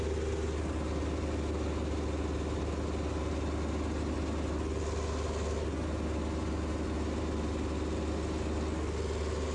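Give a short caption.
Ursus tractor's diesel engine running steadily, heard from inside its cab.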